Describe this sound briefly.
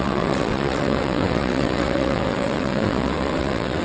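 Green Line light-rail trains running through an underground subway station.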